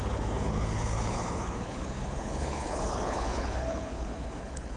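Motorcycle engine running at low speed, a steady low drone that eases off slightly after the first second or so.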